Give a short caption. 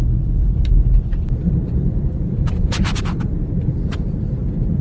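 Car cabin noise while driving on an unpaved dirt road: a steady low rumble of tyres and engine, with scattered sharp clicks and ticks.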